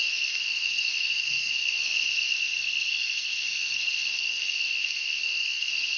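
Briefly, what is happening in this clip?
Loud chorus of periodical cicadas.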